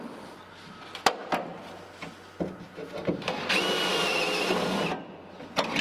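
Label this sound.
drill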